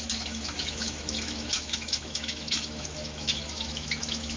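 An egg frying in hot oil in a pan: a steady sizzle broken by irregular sharp crackling pops.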